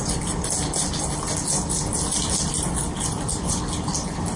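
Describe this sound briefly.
Rabbits chewing crisp leafy greens.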